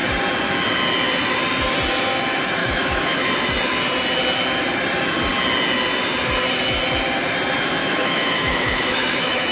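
Electric stand mixer running steadily at speed, its wire whisk beating a thick batter in a glass bowl.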